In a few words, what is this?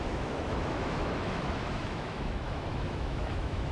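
ocean surf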